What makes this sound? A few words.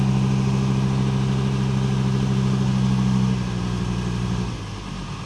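truck engine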